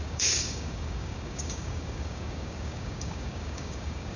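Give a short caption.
Sharp clicks and light ticks of hand tools and metal parts while a CRT computer monitor is being taken apart: two loud snaps.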